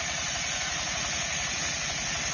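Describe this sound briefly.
Engine of a portable bandsaw sawmill running steadily.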